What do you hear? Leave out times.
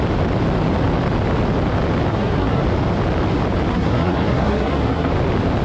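Moto Guzzi Griso's V-twin engine running at a steady cruise, with wind rushing over the microphone.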